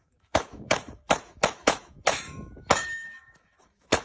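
CZ SP-01 pistol fired seven times in quick succession, the shots about a third to half a second apart. Steel targets ring briefly after the later shots, marking hits.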